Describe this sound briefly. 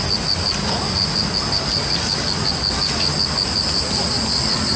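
Insects chirping.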